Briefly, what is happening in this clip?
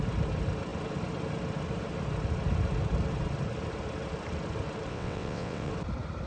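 Car engine idling steadily, starting abruptly after a moment of silence.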